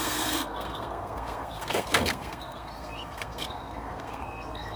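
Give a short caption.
Cordless drill-driver driving screws into featheredge cladding boards on a timber shed, running in several separate bursts.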